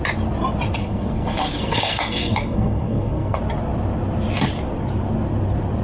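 A fork and a slotted metal spatula clinking and scraping against a metal oven tray as a baked pizza is cut and a slice is lifted. There are a handful of short clinks, the loudest cluster about one and a half seconds in and one more near the end.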